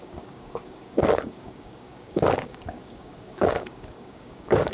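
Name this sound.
gulping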